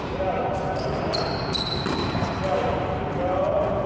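Tennis balls being struck with rackets and bouncing on an indoor hard court: a few short sharp hits, the clearest about two seconds in, with voices in the background.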